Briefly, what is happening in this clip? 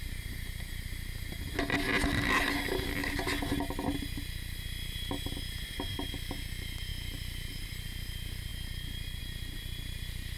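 Blade mCX Tandem Rescue micro RC helicopter flying: its small electric motors and two rotors give a steady high-pitched whine.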